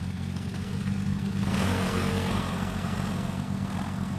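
Small scooter engine running and revving up about one and a half seconds in as it strains to tow a drift car on a strap, over a steady engine drone.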